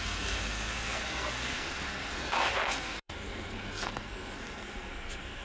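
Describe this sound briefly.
Road traffic on a snowy street: a car passes.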